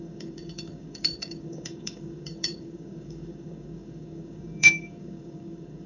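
A glass ink bottle and dropper being handled: a run of light clicks and taps, then, about four and a half seconds in, a single sharp glass clink with a short ring as the bottle is set down among the other ink bottles. A faint steady hum underlies it.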